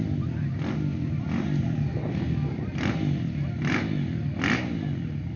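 Several 250 cc motocross bikes running at the start line, their overlapping engine notes rising and falling as the riders work the throttles. A brief hiss recurs about once a second over the engines.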